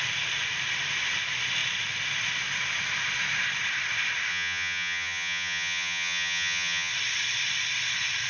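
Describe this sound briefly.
Loud, steady rush of wind buffeting the microphone of a camera carried in wingsuit flight.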